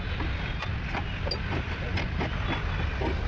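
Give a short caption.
Small metal clinks, taps and scrapes of a screwdriver and spanner working on the rear hub and brake parts of a Piaggio Ape three-wheeler, scattered irregularly over steady background noise.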